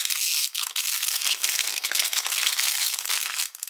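A small cardboard blind box being torn and worked open by hand, its packaging crackling and crinkling in a dense run of small crackles that stops about three and a half seconds in.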